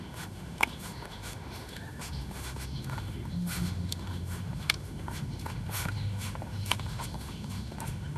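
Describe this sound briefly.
Newborn puppies suckling at their mother's teats: scattered, irregular soft clicks, a few of them sharper, over a low steady background rumble.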